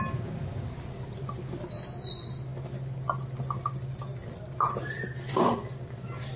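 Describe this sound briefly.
Utensils knocking and clinking against a steel kadhai as grated coconut is tipped into jaggery syrup and stirred in with a wooden spoon.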